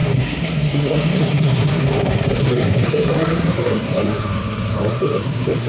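Outdoor ambience: a steady low engine-like rumble under faint, indistinct voices of people talking in the distance.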